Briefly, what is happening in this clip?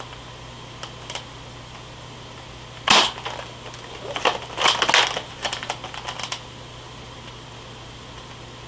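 Spring-powered JLS SM-8 (XM8-style) airsoft rifle handled and fired with a BB: sharp plastic clacks and clicks.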